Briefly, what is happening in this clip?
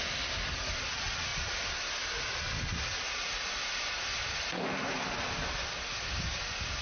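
Oxy-fuel cutting torch hissing steadily as it cuts through the steel of a steam locomotive's boiler.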